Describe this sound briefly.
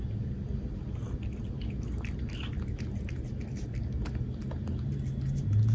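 A domestic cat licking a purée treat from a squeeze tube: a run of quick wet licking clicks and smacks.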